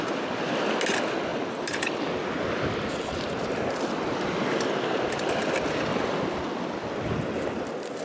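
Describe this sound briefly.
Dry twigs snapping and clicking as kindling is broken and packed into a small wood-burning camp stove, over a steady rush of wind.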